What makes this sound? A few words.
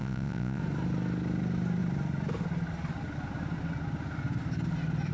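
locomotive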